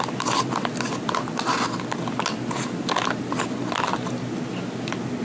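Pencil being turned in a small handheld pencil sharpener set into a plastic Tic Tac box, the blade shaving the wood with irregular crunching clicks that thin out toward the end. The sharpener is working.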